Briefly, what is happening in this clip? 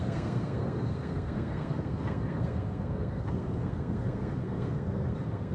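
Escalator running under a rider going down: a steady low rumble with scattered light clicks from the moving steps.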